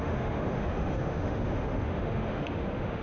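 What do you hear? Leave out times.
Ocean waves surging and washing over a rocky reef shelf in a steady rush, with wind noise on the microphone.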